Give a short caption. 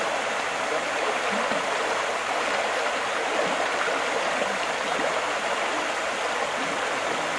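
Water rushing steadily over a shallow river rapid.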